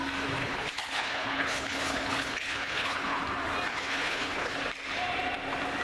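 Ice hockey being played: skates scraping the ice with a few sharp knocks of sticks and puck, over a steady hum and a murmur of voices in the rink.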